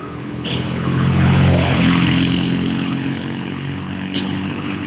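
A motor vehicle passes close by on the street, its engine and tyre noise swelling to the loudest point about two seconds in and then fading away.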